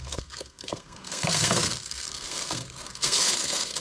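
Thin plastic carrier bag crinkling and rustling as a takeaway plastic bowl of noodles is lifted out of it, in two spells about one and a half seconds in and just past three seconds.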